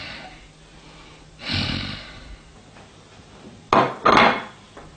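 A person sighs heavily twice, then about four seconds in there is a sharp knock and a short clatter as a plate with a fried egg is handled on a table.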